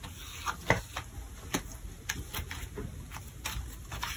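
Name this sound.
hand handling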